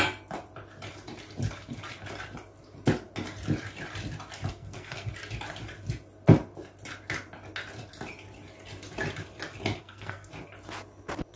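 Wooden spoon stirring a thick yogurt-and-spice marinade in a glass bowl: faint, irregular wet squelching with light knocks and scrapes of the spoon against the glass, a few of them sharper.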